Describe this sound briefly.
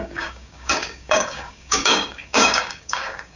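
A utensil clattering and scraping against a small frying pan while stirring dried red chillies frying in oil.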